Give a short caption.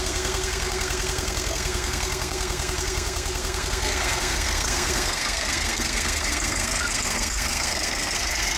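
Old tractor engines chugging at low revs as they drive slowly past.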